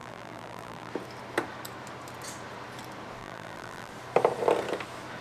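Small clicks and rustles of hands handling wire ends and small wiring parts while twisting a wire splice, with a brief cluster of louder clicks about four seconds in, over a faint steady hum.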